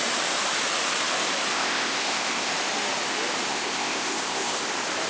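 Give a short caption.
Small woodland waterfall: water falling in several strands over rock ledges into a shallow pool and running on over stones. It makes a steady, unbroken rush.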